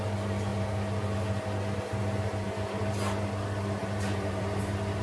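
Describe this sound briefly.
Steady electric hum of a small bathroom extractor fan, with a low droning tone.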